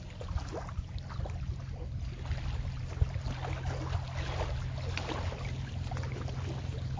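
Small waves lapping at a rocky shore and a hooked tilapia splashing as it is reeled and hand-lined in to the bank, with scattered small splashes and ticks over a steady low rumble.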